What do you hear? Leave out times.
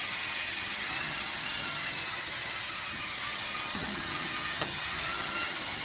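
Miele C3 Complete canister vacuum cleaner switched on.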